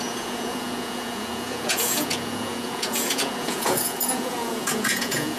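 Inside a standing 770-series tram: a steady electrical hum with a faint high whine, and from about two seconds in a scatter of sharp clicks and clatters.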